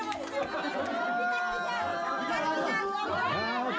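Many people talking over one another at once: overlapping, excited chatter from a small crowd of partygoers.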